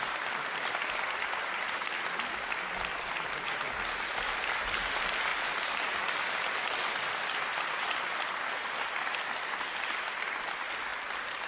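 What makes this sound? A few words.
applause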